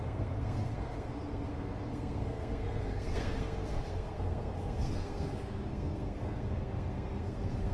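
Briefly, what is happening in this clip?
Solaris Urbino 18 IV articulated bus with a DAF diesel engine and Voith DIWA.6 automatic gearbox, slowing down.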